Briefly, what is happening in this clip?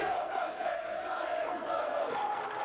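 A large crowd of football ultras chanting loudly together in unison.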